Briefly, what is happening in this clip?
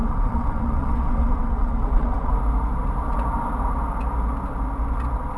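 Steady low vehicle rumble heard inside a stopped vehicle's cab, with motorway traffic passing alongside.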